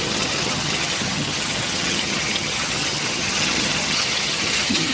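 Bacon-wrapped dango skewers sizzling in a steel pan over a gas cartridge burner: a steady, even hiss.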